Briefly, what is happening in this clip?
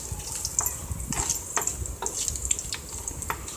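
Tempering of shallots, mustard seeds, fenugreek and curry leaves frying in hot oil in a pan: a steady sizzle with many irregular crackles and pops as it is stirred.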